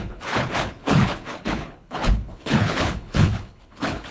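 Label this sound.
footsteps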